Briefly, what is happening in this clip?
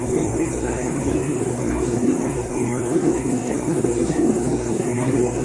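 Steady bubbling of an air-driven sponge filter, its airlift releasing a stream of air bubbles at the water surface, over a steady low hum.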